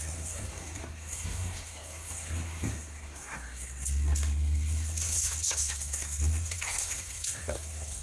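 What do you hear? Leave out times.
Land Rover engine running with a low rumble at crawling pace while the vehicle pushes through dense bush, its loudness swelling and easing. Branches and brush scrape, rustle and snap against the vehicle throughout.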